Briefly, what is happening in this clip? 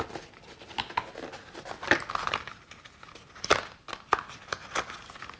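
Cardboard packaging being handled: rustling and crinkling with scattered sharp clicks and scrapes as items are lifted out of a foam-lined box.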